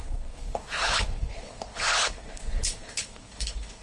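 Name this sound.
lint roller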